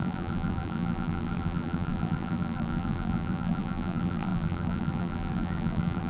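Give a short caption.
Vehicle engine idling steadily: a low rumble with a constant hum above it.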